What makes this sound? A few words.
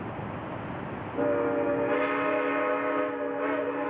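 steam whistle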